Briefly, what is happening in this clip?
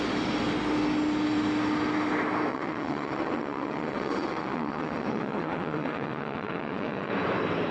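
The twin Pratt & Whitney JT8D turbofans of a Kawasaki C-1 military transport running at takeoff power as the aircraft rolls down the runway, lifts off and climbs away. The jet noise is loud and steady.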